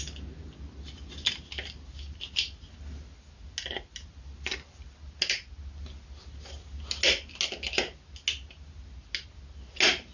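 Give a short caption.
Scattered clicks, knocks and a brief scrape of pliers and small metal parts being handled on a tape recorder's sheet-metal chassis as it is taken apart.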